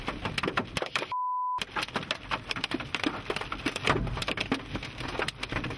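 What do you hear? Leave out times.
Hailstones pelting a vehicle: a dense, irregular clatter of hard impacts over a rain-like hiss.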